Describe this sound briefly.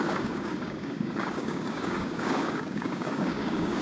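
Skis carving and scraping over groomed piste snow.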